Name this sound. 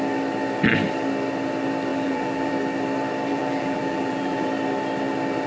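machine hum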